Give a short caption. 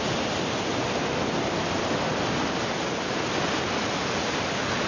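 Floodwater rushing out of a sluice into the River Nene: loud, steady churning white water.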